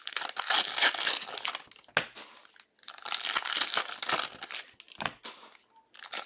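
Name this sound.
card pack wrapper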